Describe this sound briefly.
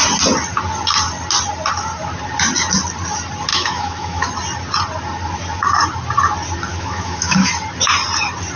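Wooden craft stick scraping thick white PVA glue out of a plastic measuring beaker.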